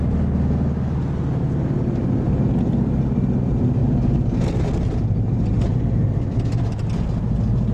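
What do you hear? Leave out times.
Minibus engine running as the vehicle drives, heard from inside the passenger cabin as a steady low drone that rises and falls a little with speed. A few sharp knocks or rattles come through it.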